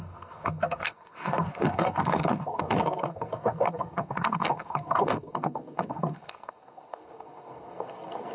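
Water splashing and knocking around a bait boat's underwater camera as it goes into the shallows: a run of irregular clicks and splashes. After about six seconds this quietens and a steady hum fades up, the Waverunner Mark 3 bait boat's motors driving it out, heard through the water.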